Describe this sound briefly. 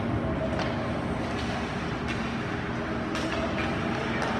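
Ice hockey game heard in the rink: a steady wash of skating and arena noise with faint voices, broken by a few sharp knocks of sticks, puck or boards.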